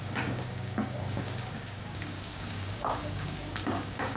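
Frikadellen frying in oil in a frying pan, sizzling, while a spatula scrapes and knocks against the pan several times as they are turned.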